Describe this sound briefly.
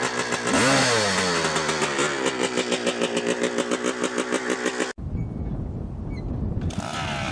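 1984 KTM 495 two-stroke single idling with a pulsing beat.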